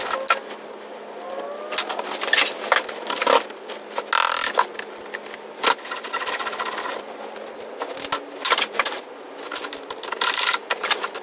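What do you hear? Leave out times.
Metal clicks, clinks and scrapes of hand tools and parts of a Type 9 gearbox being handled and worked on a workbench.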